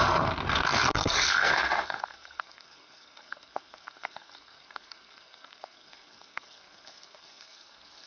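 Electric motor and propeller of a FunCub RC model plane, heard from its onboard camera, winding down in pitch. About half a second in, the plane lands roughly in tall grass with a few loud scraping knocks and rustling as it skids to a stop. After that only faint ticks and grass rustle remain.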